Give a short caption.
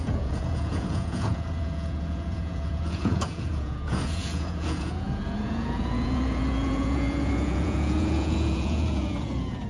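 Peterbilt 320 garbage truck's diesel engine running.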